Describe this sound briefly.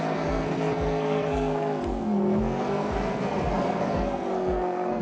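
Rambler station wagon's engine revving high in a burnout.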